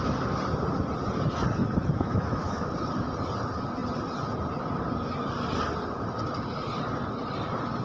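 Cabin noise of a moving bus: engine and road noise, with the body rattling and a few louder jolts about two seconds in.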